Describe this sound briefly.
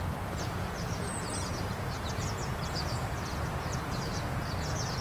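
Woodland ambience: small birds chirping in many short, high calls throughout, over a steady low rumble.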